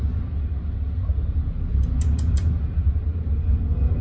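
Drinking from a plastic shaker bottle, with a quick run of about four sharp creaks or clicks about two seconds in, over a steady low rumble in the vehicle cabin.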